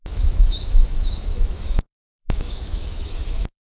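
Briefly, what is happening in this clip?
Small songbirds chirping in short, high notes over a low rumble.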